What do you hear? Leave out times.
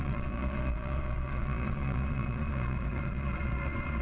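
Motorcycle engine heard onboard from the bike itself, running at low revs at slow road speed, its pitch drifting gently up and down with no hard revving.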